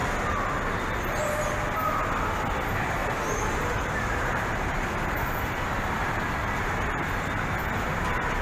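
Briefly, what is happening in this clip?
Steady running noise of a moving escalator mixed with the general background noise of a shopping mall, with faint distant voices.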